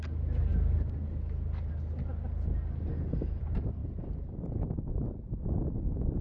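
Wind rumbling and buffeting on the microphone of a hand-held camera carried along with cyclists. It is loudest about a second in and stays irregular throughout.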